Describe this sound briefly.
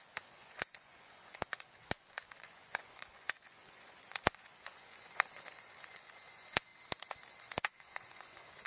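Newly lit wood campfire of split kindling, twigs and pine cones crackling in a metal fire stand as it catches, with sharp irregular pops throughout over a faint hiss.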